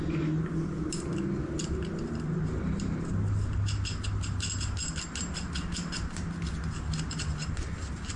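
Small, irregular metal-on-metal clicks as a steel bracket is fitted and turned by hand on the threaded end of a steel bar, over a low steady hum.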